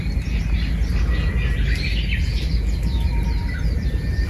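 Small birds chirping and twittering in quick short calls, over a steady low rumble.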